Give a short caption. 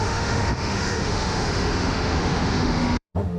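Sport motorcycle engines running hard. First a group of bikes passes at speed with wind hiss.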